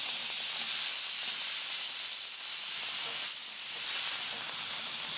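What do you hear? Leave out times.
Small narrow-gauge steam locomotive hissing steam from its cylinder drain cocks as it moves slowly.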